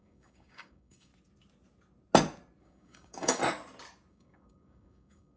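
A sharp clink about two seconds in, then a short rattle of metal forks clinking against each other and a ceramic plate as one is picked up from the pile.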